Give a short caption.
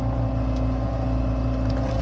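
Excavator's diesel engine running steadily while it digs a ditch, with repeated sharp knocks and cracks from the digging, several times over.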